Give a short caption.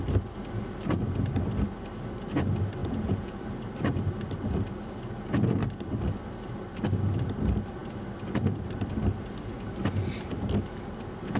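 Traffic on a snow-covered road: vehicle engines running and tyres in slush.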